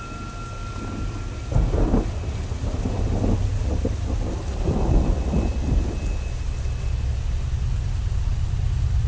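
Thunder rumbling low and steadily over rain, with a louder roll of thunder swelling about one and a half seconds in and rolling on for several seconds.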